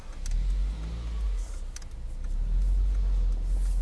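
Toyota MR-S's mid-mounted 1ZZ-FE 1.8-litre four-cylinder engine pulling away from a stop. The engine rises in pitch as it accelerates about half a second in, under a heavy low rumble heard from inside the open-top cabin.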